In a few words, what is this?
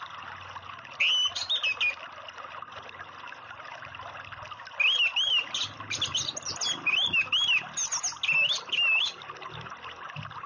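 thrush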